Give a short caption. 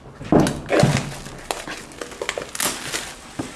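Clear plastic shrink-wrap film being pulled off a phone box: crinkling and tearing in several sharp rips, with smaller crackles between them.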